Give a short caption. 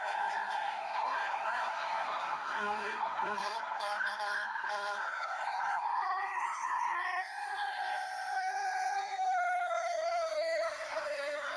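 Several fire truck sirens sounding at once.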